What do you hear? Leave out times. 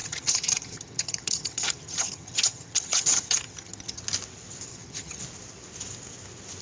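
Foil wrapper of a Pokémon BREAKpoint booster pack crinkling and tearing in the hands, in crackly bursts.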